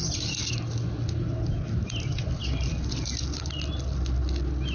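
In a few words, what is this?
kindling fire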